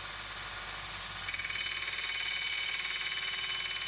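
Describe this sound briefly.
Small bench belt sander running with its steady motor hum, grinding a steel knife blade and its wooden handle against the abrasive belt in a continuous rasping hiss that changes character abruptly several times.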